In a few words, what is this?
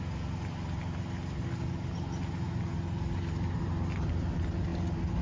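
car engine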